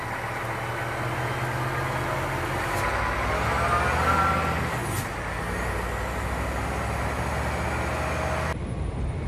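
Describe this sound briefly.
Heavy truck's diesel engine running as the truck pulls away and drives on, heard from inside the cab.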